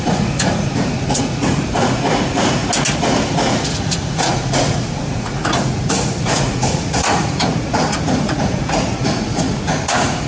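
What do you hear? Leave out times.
Irregular tapping and knocking, with a few sharper knocks standing out, over a steady low hum.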